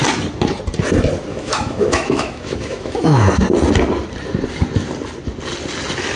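Cardboard shipping box being torn open by hand: the tear strip ripping and the flaps being pulled up, a run of rustles, scrapes and sharp knocks that is loudest around three to three and a half seconds in. Bubble wrap is handled near the end.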